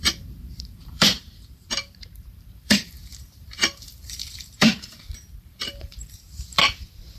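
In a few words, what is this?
pickaxe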